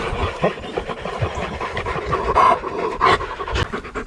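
German Shepherd panting rapidly at close range, a quick even run of breaths, with two louder breathy bursts a little past the middle.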